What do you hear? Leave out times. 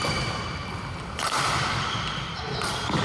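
Badminton play on a sports-hall court: sharp racket strikes on shuttlecocks, with many short high squeaks of court shoes on the floor and voices in the background.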